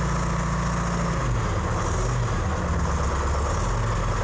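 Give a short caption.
Pettibone PM245 wheel loader's engine running as the loader drives forward under its own power, its speed rising and falling several times.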